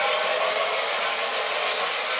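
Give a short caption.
O gauge electric model trains running on three-rail track: a steady rattle and whir of wheels and motors as the cars pass close by.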